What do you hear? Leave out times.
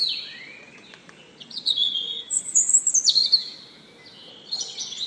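Forest birds chirping and singing: short high calls, many sliding downward in pitch, come in quick clusters one after another.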